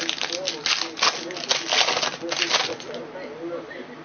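Foil trading-card pack wrapper crinkling and tearing as it is opened by hand, a quick run of crackles loudest about two seconds in and thinning out near the end.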